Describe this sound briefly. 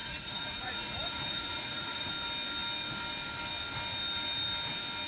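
A New Zealand Ja class steam locomotive, number 1271, standing with steam hissing and a set of steady high whining tones held throughout, under a low murmur of crowd chatter.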